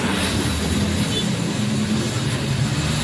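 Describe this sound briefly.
Gas welding torch flame hissing steadily while a muffler baffle tube is welded, over a steady low motor-like hum.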